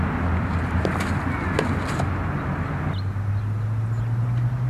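Steady outdoor background noise with a low hum, broken by two sharp knocks about one and just under two seconds in. The background noise changes abruptly a little after three seconds in.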